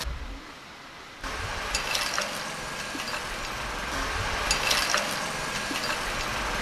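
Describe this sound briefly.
Crisp fried pappadam pieces rustling and scraping as they are stirred with a wooden spatula in a pan.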